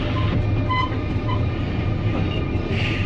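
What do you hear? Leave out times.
Mugunghwa passenger train running slowly into a station, heard from just behind its locomotive: a steady low rumble of the running gear and locomotive.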